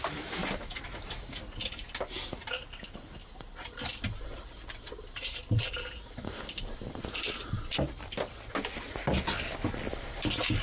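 A dog nosing and pushing a plastic treat-dispensing puzzle toy across a hard floor: scattered light clicks and knocks, a second or two apart, in the second half.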